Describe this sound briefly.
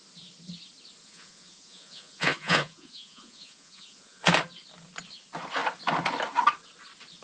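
Irregular clicks, clinks and short scrapes of hand tools and metal brake caliper parts being handled and worked on, with a dozen or so sharp knocks spread out between quiet gaps.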